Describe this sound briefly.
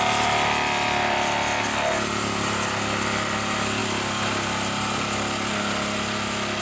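Small 212 cc single-cylinder OHV engine fed by a GEET fuel processor, running steadily.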